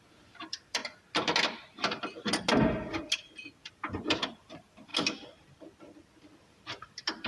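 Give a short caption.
The metal nut of a flexible mixer hose pipe being screwed by hand onto an angle valve: a run of irregular metallic clicks and scrapes.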